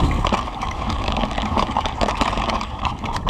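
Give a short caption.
Kona Process 134 mountain bike rolling along a dirt singletrack trail: a steady rush of tyre and trail noise, with frequent small clicks and rattles from the bike as it goes over rough ground.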